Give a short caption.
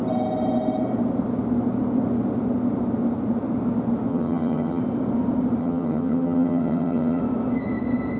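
JR Kyushu KiHa 200 series diesel railcar pulling into a platform under a station roof, with a steady rumble of engine and running gear.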